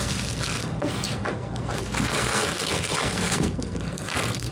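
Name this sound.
bubble mailer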